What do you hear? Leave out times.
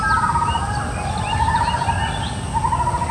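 Birds calling in the surrounding trees.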